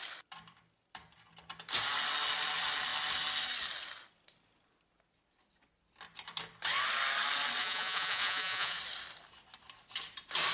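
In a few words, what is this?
electric screwdriver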